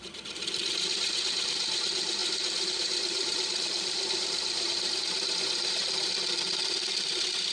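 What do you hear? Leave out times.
A power tool motor starting and stopping in a string of short bursts.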